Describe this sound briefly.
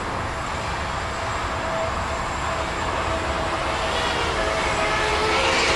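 Emax Hawk 5 five-inch FPV quadcopter's brushless motors and propellers buzzing in flight, their pitch wavering with the throttle.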